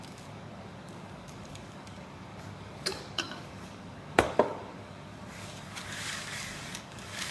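A glass spice jar clicking as it is handled, then two sharp knocks about four and a half seconds in as it is set down on the counter, followed by parchment paper crinkling as the baking tray is lifted, over a steady low hum.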